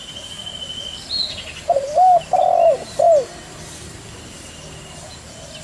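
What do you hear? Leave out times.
Zebra dove (perkutut) cooing.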